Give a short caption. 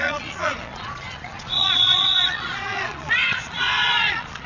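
Spectators on the sideline yelling and cheering during a youth football play, many voices overlapping.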